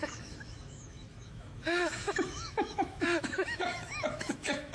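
A person laughing in short, repeated bursts of chuckles, starting about two seconds in after a quiet stretch.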